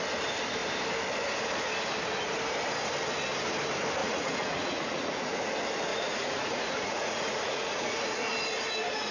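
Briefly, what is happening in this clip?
Freight train of autorack cars rolling past at close range: a steady, loud rumble of steel wheels on rail.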